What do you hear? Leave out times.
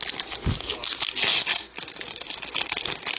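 Wrapper of a Topps baseball card pack crinkling and tearing as it is ripped open by hand, a dense irregular crackle throughout.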